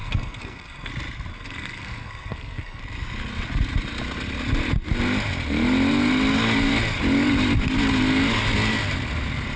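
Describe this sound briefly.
Enduro dirt bike engine pulling hard and revving up and down as the rider shifts and works the throttle, heard from an on-board camera, with a few sharp knocks from the bike over bumps.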